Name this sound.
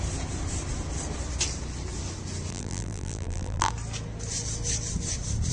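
scrubbing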